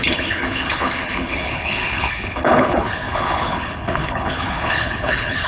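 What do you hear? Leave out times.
Utility knife scraping and cutting along PVC edge banding, trimming the excess by hand, with a few sharp clicks and knocks.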